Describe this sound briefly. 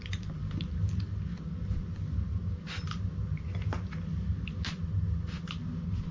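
Trigger spray bottle of reel cleaner spritzing in several short, faint hisses, one at a time, over a low steady hum.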